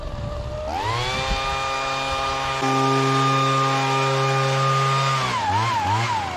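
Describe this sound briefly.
Ryobi two-stroke handheld leaf blower running at high throttle.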